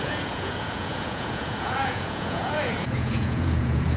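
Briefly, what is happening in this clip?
Street traffic noise.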